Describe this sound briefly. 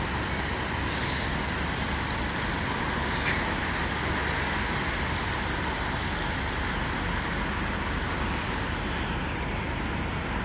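Steady low rumble of idling semi-truck diesel engines mixed with traffic noise, with a few faint clicks.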